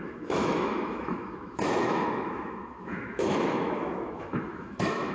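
Tennis balls struck by rackets in a rally, four sharp pops about a second and a half apart, each ringing out in the echo of a large indoor hall, with fainter ticks of the ball bouncing between them.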